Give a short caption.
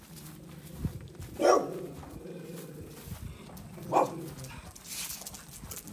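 A dog barking.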